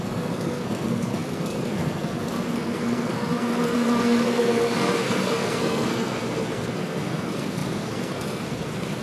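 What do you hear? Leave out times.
Luxury coach bus driving at highway speed, heard from the driver's cabin: a steady mix of engine and road noise.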